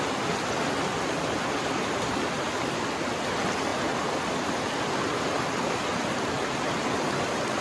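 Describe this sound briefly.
Fast-flowing river rushing over rocks and riffles: a steady, unbroken sound of running water.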